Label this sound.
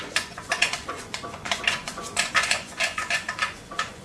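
metal tool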